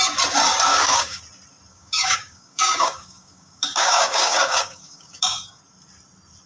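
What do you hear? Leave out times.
Metal spatula scraping and stirring thick grated-carrot halwa against the sides and bottom of an aluminium pot, while the milk cooks down and dries out.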